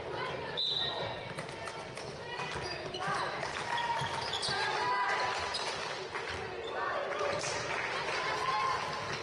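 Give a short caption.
Sounds of an indoor handball match: the ball bouncing on the hall floor amid players' and spectators' shouting voices, echoing in the sports hall.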